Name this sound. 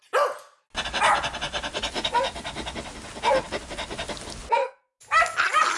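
dog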